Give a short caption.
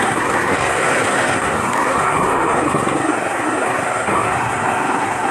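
Small stationary engine running steadily, driving a 200 kg paddle-type feed mixer through a gearbox while the paddles churn about 160 kg of feed in a strength test under load.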